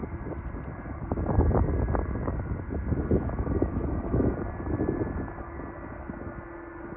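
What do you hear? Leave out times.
Boeing 747-400 freighter's four jet engines running as it taxis.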